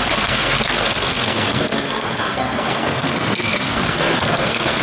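Motorised Lego Technic ball-run machines running: a steady mechanical whirr with scattered sharp clicks of plastic balls and parts.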